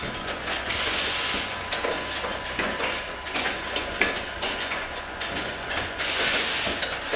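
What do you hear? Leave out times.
Insulin syringe assembly machinery running.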